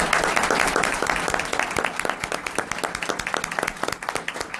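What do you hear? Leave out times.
Audience applause.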